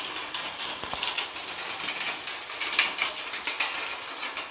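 Spray of water pattering and hissing against tiled wall cladding as the wall is wetted down to trace a leak.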